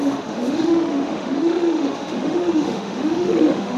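A loft full of domestic pigeons cooing: low, rising-and-falling coos from many birds overlapping, a new coo about every half second.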